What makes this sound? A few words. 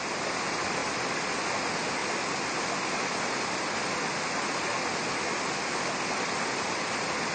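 fountain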